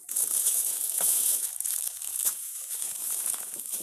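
Clear plastic packets of packed T-shirts crinkling and rustling as a stack of them is handled and shifted, with a few sharper crackles.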